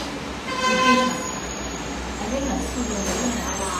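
A vehicle horn honks once, a single steady note lasting about half a second, about a second in.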